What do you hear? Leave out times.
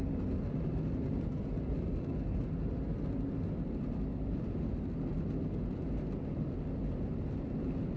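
Airbus A320 cabin noise: a steady low rumble from the jet engines and airframe.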